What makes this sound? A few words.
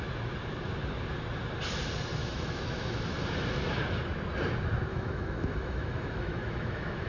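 train horn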